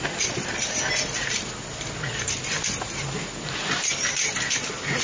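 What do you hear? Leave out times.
Pumpkin being peeled and sliced by hand against an upright bonti blade: irregular crisp scrapes and clicks as the rind and flesh are drawn across the blade, with bangles clinking on the moving wrists.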